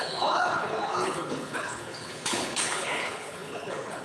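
Table tennis balls knocking off bats and tables in a reverberant hall, with two sharp clicks close together past the middle. Players' voices can be heard through the first second and a half.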